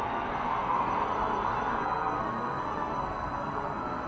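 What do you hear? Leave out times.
Jet airliners landing.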